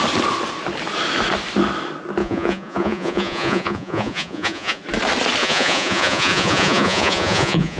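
Plastic tarpaulin crinkling and rustling as a person pushes through under it, with scattered knocks and scrapes and a sharper knock near the end.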